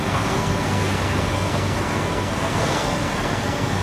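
Steady machine-shop noise: heavy machinery running with a low hum.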